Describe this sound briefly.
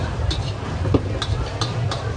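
Metal ladle and spatula clinking and scraping against a steel wok as vegetables are stir-fried, with frying sizzle underneath. A steady low hum runs beneath it all.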